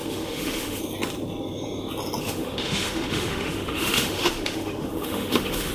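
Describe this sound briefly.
Twine being wound around a hand and pulled taut against a small wooden board: dry rustling and scraping, with a few sharp clicks.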